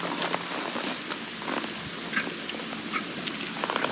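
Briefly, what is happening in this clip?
A horse being ridden through tall pasture grass: a steady run of soft, irregular hoof falls on turf mixed with grass rustling against its legs.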